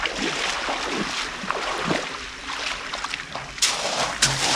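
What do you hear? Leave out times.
Sea waves washing on the shore, with wind on the microphone.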